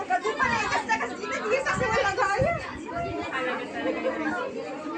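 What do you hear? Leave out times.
Many voices talking over one another: the steady chatter of a crowd of party guests, echoing in a large hall.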